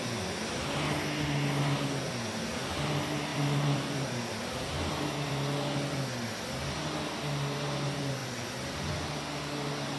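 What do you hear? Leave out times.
Vax Commercial VCU-03C upright vacuum cleaner running on carpet.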